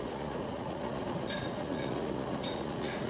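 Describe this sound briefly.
Treadmill running steadily, a continuous rumble from the motor and the moving belt under a walker's steps.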